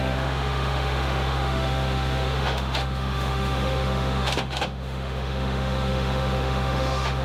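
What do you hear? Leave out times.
Compact tractor engine running steadily close by while its grapple carries a log over the sawmill bed, with a few sharp clanks.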